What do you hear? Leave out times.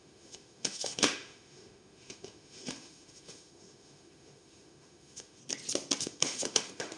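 A deck of oracle cards being shuffled and handled.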